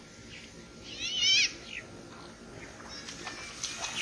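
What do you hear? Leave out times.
Birds calling outdoors.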